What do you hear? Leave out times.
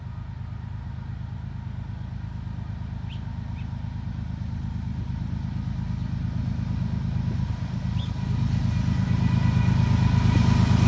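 Diesel locomotives of a CN freight train approaching.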